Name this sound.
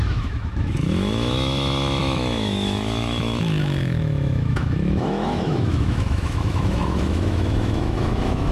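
buggy engine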